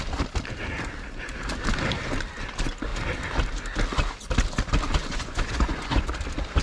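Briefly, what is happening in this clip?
Skis scraping and clattering down a rough snow slope, a steady hiss broken by many quick knocks, with a low rumble of wind on the microphone.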